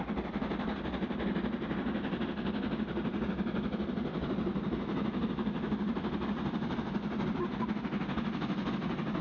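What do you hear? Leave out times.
Three-cylinder LMS Jubilee 4-6-0 steam locomotive working hard as it pulls away with its train, its exhaust beats mixed with the running noise of the train, getting a little louder as it comes closer.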